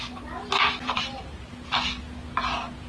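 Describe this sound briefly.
Kitchen knife slicing tomatoes on a wooden cutting board.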